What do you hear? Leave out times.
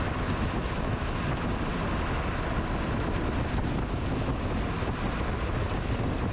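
Steady rushing of wind and road noise from a moving MSRTC bus, with a heavy low rumble and wind buffeting the microphone.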